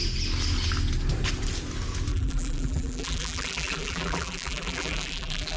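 Dry leaves and twigs crunching and rustling underfoot in forest leaf litter, with a cluster of sharp snaps about three to four and a half seconds in, over a faint outdoor background.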